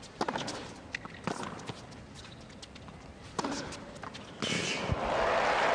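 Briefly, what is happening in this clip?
Tennis rally.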